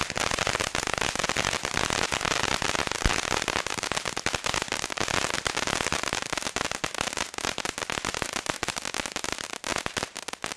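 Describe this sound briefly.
Lonestar crackling volcano (ground fountain firework) burning: a rapid stream of sharp crackles and small pops.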